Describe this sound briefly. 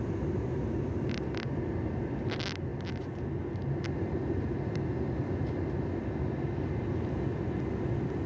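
Steady engine and airflow noise inside an airliner cabin in flight, with a few faint clicks.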